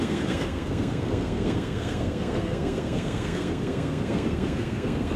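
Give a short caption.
Double-stack intermodal freight cars rolling past close by.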